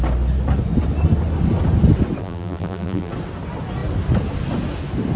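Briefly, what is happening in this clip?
Open-air safari ride truck driving along: a low rumble with irregular knocks and rattles as it rolls over the bumpy track, and wind buffeting the microphone.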